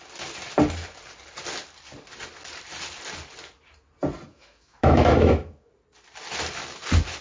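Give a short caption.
Clear plastic zip bag crinkling as sticky date paste is packed and pressed into it by hand.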